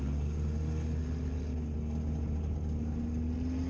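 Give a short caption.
Four-cylinder engine of an IMCA Sport Compact dirt-track race car heard from inside the cockpit, its revs climbing and falling as it is driven.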